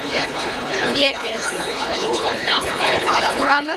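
Speech only: several people talking over one another, passenger chatter.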